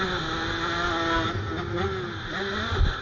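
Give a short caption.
KTM 85 SX dirt bike's two-stroke single-cylinder engine revving hard under riding, its pitch rising and falling constantly with throttle and gear changes. Several sharp knocks cut in along the way.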